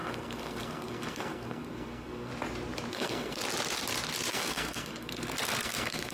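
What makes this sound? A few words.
snack bag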